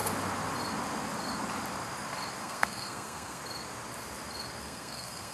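An insect, cricket-like, chirping in short high pulses at an even pace, about one every half second or so, over a steady background hiss. A single sharp click sounds about two and a half seconds in.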